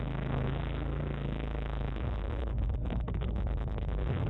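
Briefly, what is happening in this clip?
Kawasaki Brute Force 750 ATV's V-twin engine through a Muzzy aftermarket exhaust, loud and close, revving up and down again and again as the quad works through a muddy water hole. A constant rushing noise runs under the engine.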